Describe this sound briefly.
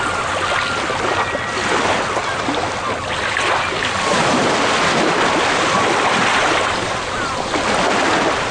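Sea waves washing in, with wind.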